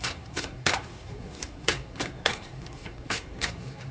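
A deck of tarot cards being shuffled by hand, the cards slapping together in a run of sharp, irregular clicks, about two or three a second.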